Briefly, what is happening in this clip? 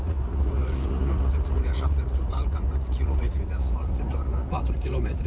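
Car engine and road rumble heard from inside the cabin of a car driving slowly along a village street: a steady low drone.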